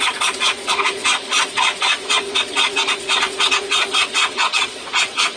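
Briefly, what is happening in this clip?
Scissor jack being cranked by hand with its rod handle to lift a car.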